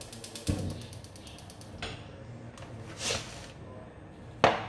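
Kitchen handling sounds: a quick run of rapid clicks ending in a low thump, then scattered knocks and rustles, with one loud sharp knock near the end.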